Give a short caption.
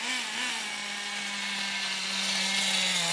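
Small nitro glow engine (Thunder Tiger Pro-18BXS) of a 1/10 RC monster truck running, with a high, buzzy note and frequent short throttle blips as it is driven.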